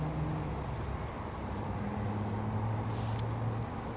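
Steady low hum of an idling engine, with a brief soft rustle about three seconds in.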